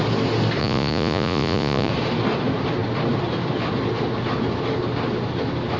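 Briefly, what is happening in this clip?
Heidelberg single-colour offset printing press running, a dense steady mechanical clatter of its cylinders and sheet transport.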